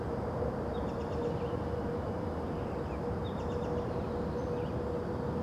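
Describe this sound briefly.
Outdoor dawn ambience.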